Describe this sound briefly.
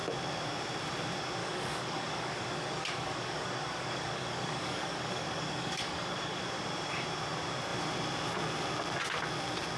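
Steady mechanical hum, like a fan, with a few scattered light clicks and taps of small screws and parts being handled while an ebike controller board is taken apart.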